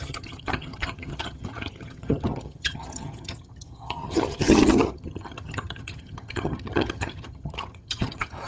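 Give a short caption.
Close-miked wet mouth sounds of eating soupy tteokbokki: slurping the thin sauce off a spoon and chewing the rice cakes, with several louder slurps spread through.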